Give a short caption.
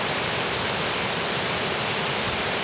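Radau Waterfall pouring over ice-hung rock: a steady, unbroken rush of falling water.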